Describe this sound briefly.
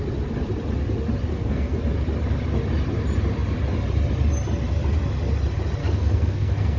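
Diesel engine of a Scania S tractor unit idling, a steady low rumble.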